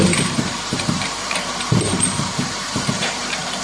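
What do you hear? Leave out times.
Desktop dropper-bottle filling and capping machine running.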